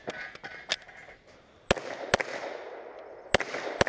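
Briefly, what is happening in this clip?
Glock 34 9mm pistol fired in quick strings of sharp shots, each with a short echo, broken by brief pauses.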